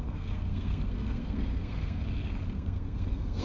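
Steady low rumble, with one short sharp swish near the end, consistent with a fishing rod being cast.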